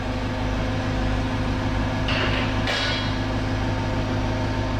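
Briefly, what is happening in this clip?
Forklift engine running steadily.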